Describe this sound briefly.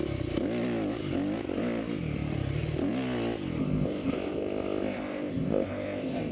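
Dirt bike engine revving up and down as it is ridden along a trail, its pitch rising and falling with throttle and gear changes.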